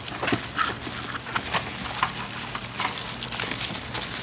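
Scattered rustles, light taps and clicks of paper and a cardboard box being handled, over a faint low hum.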